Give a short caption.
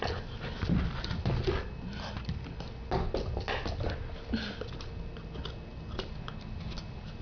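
Black Labrador retriever puppy playing with a rubber duck toy on a tile floor: irregular clicks, knocks and scuffles of teeth, claws and toy against the tiles.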